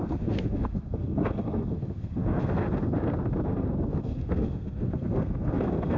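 Strong wind buffeting the microphone: a loud, gusty rumble that doesn't let up.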